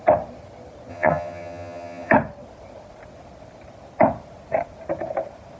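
Sharp metallic clicks of a 10 mm socket wrench working the screws on a Predator 3500 inverter generator: four loud clicks about a second apart, then a few lighter ticks.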